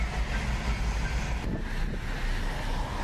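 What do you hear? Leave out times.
Steady rumble and road noise of a moving vehicle, an even, unbroken drone with no separate events.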